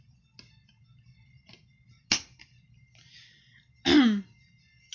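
Light plastic clicks from a DVD keep case as a disc is pressed onto its centre hub, with one sharp snap about two seconds in as the disc seats. About four seconds in comes a short vocal sound that slides down in pitch.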